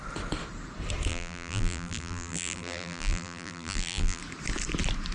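Close-up handling noise as fingers work a hook out of a small fish's mouth: scattered light clicks and rustles, with one sharper click about three seconds in.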